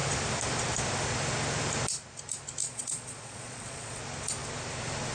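Scissors snipping fabric or thread in a few sharp clicks: a quick run of four about one and a half seconds in and one more near the end, over a steady low hum that drops away at the first snip and slowly comes back.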